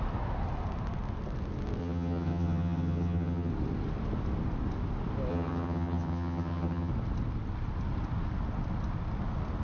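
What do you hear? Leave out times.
Wind buffeting the microphone of a camera on a moving bicycle, a loud steady rumble, with traffic noise from the road alongside.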